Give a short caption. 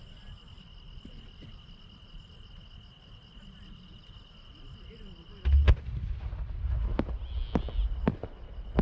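Large aerial fireworks shells.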